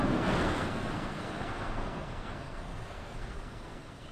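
Loud rush of water as a large ship hits the water broadside in a sideways launch, the wash of spray and waves fading over a few seconds.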